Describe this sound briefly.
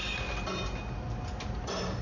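A plastic bag of bacon bits crinkling in a few short bursts as bits are shaken out of it into a pan, over a steady low rumble.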